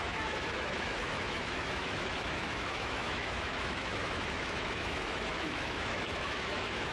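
Steady rush of splashing water from an indoor pool's bubbling floor jets and rock waterfall, an even unbroken noise.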